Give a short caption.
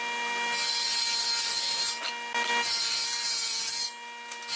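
A combination woodworking machine's jointer running.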